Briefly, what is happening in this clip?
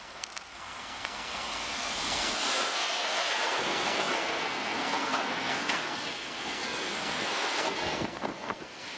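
A Class 66 diesel locomotive hauling a train of tank wagons passes close by: the engine and the wagons' wheels clatter and knock over the rail joints.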